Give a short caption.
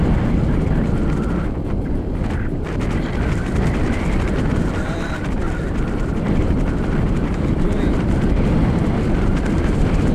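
Wind buffeting an action camera's microphone in flight under a tandem paraglider.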